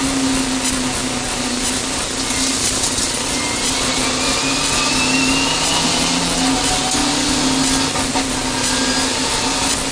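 Renault Mégane RS N4 rally car driven flat out on a stage, heard from inside the cabin: steady engine and road noise, with a whine rising in pitch about three and a half seconds in and scattered sharp clicks.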